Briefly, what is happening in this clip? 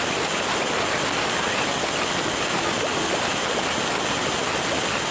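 Steady, even hiss of outdoor background noise.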